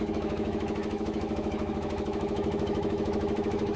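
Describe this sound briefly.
Tianli 1115 single-cylinder diesel inboard engine running loud and steady, driving a small wooden boat under way at sea.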